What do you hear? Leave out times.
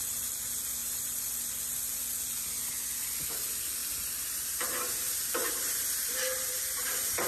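Ground beef browning in a frying pan.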